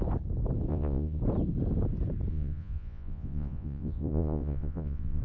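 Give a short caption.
Wind buffeting the microphone.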